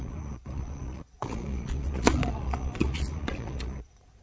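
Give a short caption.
Tennis ball being struck by rackets and bouncing on a hard court during a doubles point: a string of sharp pops.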